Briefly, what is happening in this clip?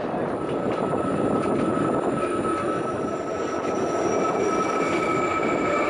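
Metre-gauge electric train running on its rails.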